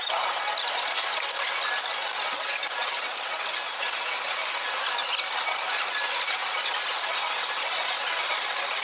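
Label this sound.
poker chips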